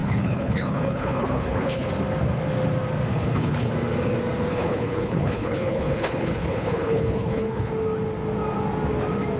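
Cabin running noise of a JNR 117 series electric motor car slowing into a station: a steady rumble of wheels and running gear, with a motor and gear whine that falls slowly in pitch as it brakes. A few sharp clicks come about 2, 4 and 6 seconds in.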